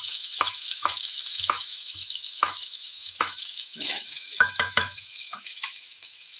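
Garlic and red onions sizzling in oil in a frying pan, with a steady high hiss. A wooden spatula stirring them knocks and scrapes against the pan about twice a second.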